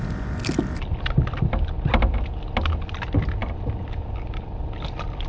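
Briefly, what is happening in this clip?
Scattered sharp clicks and knocks of fishing gear being handled aboard a kayak, over a steady low rumble with a faint hum.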